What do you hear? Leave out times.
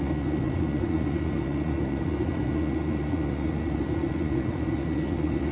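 Steady cabin noise of a Boeing 737-900ER climbing after takeoff, heard from a seat beside the engine: the deep, even drone of its CFM56-7B turbofans with a thin, steady whine above it.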